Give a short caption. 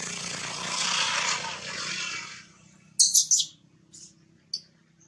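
Infant macaque giving short, high-pitched squeaks in quick clusters, the cries of a distressed newborn monkey at its mother's belly.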